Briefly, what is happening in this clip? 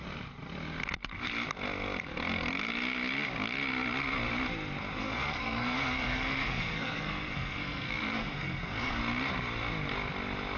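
Dirt bike engine heard from the rider's helmet, revving up and down with the throttle as the bike climbs a rough grass track.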